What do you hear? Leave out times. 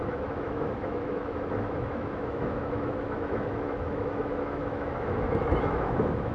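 JR East E131-600 series electric train heard from inside the motor car while running.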